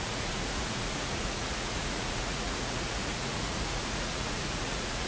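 Steady hiss with nothing else in it: the recording's background noise floor.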